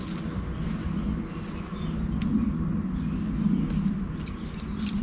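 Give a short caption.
An ATV's electric winch running steadily, winding in its line to draw the hammock tight, with a few short bursts of rustling noise.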